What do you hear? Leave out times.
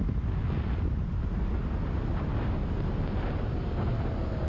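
Wind buffeting the microphone of a motorcycle at riding speed: a loud, steady low rumble that masks most other sound.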